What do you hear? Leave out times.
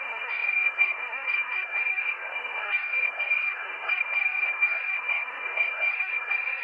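Morse code (CW) telemetry beacon from the Jugnu nanosatellite, heard through a radio receiver.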